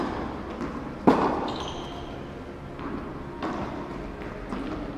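Tennis rally: a ball struck by rackets and bouncing on the court, a few sharp hits with an echo after each, the loudest about a second in.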